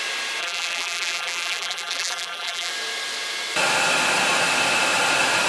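A low steady hiss with one brief click about two seconds in. About three and a half seconds in, a louder, steady, fan-like whirr with a high hum starts abruptly: a laser cutter running as it cuts.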